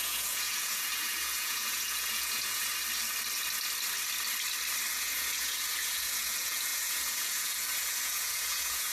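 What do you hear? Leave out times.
Water tap running steadily into a sink, a constant hiss.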